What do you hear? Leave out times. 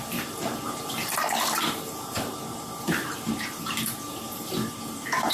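Hands lifting mint leaves out of a bowl of water: water splashing and dripping, with the wet leaves rustling as they are set down.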